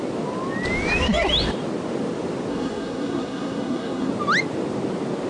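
Steady wash of sea surf. About half a second in comes a burst of whistle-like sliding tones, some rising and one falling, and near the end a short rising chirp.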